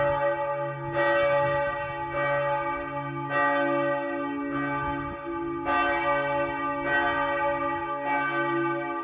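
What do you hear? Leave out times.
Bells in the tower of a Reformed church ringing a full peal.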